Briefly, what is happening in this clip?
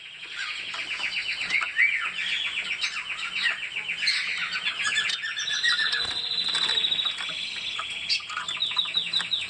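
Society finch (Bengalese finch) chirping and singing: rapid trains of high, twittering notes, nearly continuous.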